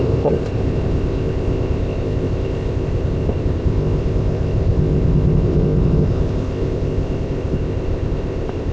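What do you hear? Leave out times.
Steady road noise of a car driving on an expressway: continuous tyre and engine rumble with a faint steady high tone.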